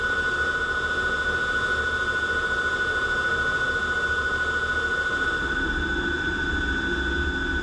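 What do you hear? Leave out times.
Steady drone of a fighter jet heard from inside the cockpit in flight.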